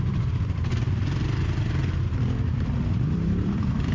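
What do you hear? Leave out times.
Quad bike (ATV) engine running under way off-road, its pitch rising and falling with the throttle several times. A few sharp knocks and clattering sounds come from the machine over rough ground.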